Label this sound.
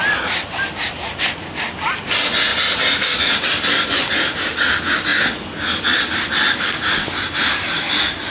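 child snorting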